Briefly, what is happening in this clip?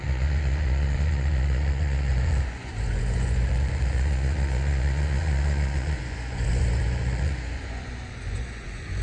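Tractor engine running loudly.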